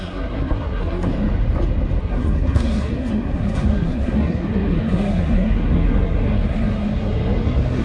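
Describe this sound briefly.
Class 69 diesel locomotive 69002, with an EMD 12-710 engine, passing with a train of flat wagons.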